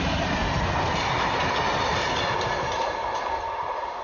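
Freightliner Class 66 diesel locomotive passing at close range with a train of tank wagons: a low engine rumble as the locomotive goes by, then the wagons' wheels clattering over the rail joints. The sound eases as the train draws away.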